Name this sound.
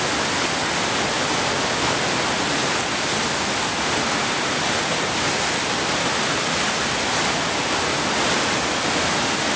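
river rapid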